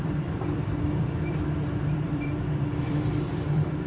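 Ride noise inside a Schindler 7000 high-rise elevator car travelling upward: a steady low rumble with a steady hum over it.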